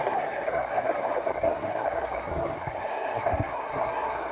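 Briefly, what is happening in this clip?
CrossCountry InterCity 125 high-speed train with Class 43 diesel power cars running through the station at speed.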